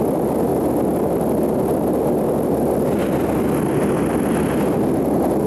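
Steady drone of a Diamond DA20 Katana light aircraft's piston engine and propeller in level cruise. A brighter hiss joins about three seconds in.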